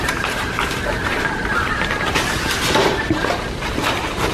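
Paper pages of a thick handmade journal being turned and handled, with scattered light rustles and small taps of card and paper. A faint steady high tone sits in the background through the first half.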